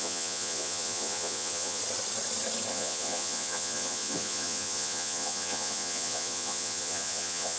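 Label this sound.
water tap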